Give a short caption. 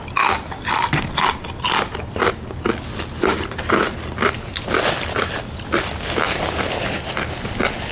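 A mouth biting and crunching deep-fried pork skin (chicharrón).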